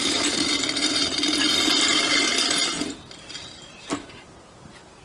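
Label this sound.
rear axle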